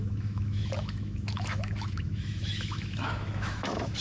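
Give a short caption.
Water splashing and dripping in short, irregular bursts as a fishing longline is worked from a canoe, over a steady low hum.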